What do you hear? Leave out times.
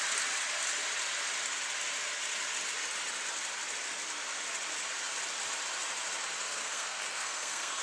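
O scale model train running on the layout's track.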